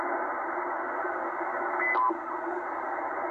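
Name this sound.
shortwave radio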